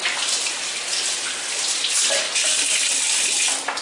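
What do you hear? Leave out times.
Water running from a kitchen tap into the sink in short spells, with a few light clicks from handling things on the counter.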